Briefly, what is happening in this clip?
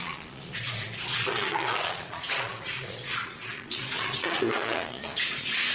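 Water splashing and swishing on a wet tiled bathroom floor in repeated swells as the floor is scrubbed with a brush and rinsed.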